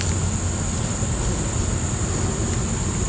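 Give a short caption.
Steady high-pitched insect drone, with a few faint crackles and rustles from dry wood shavings being pressed together in the hands.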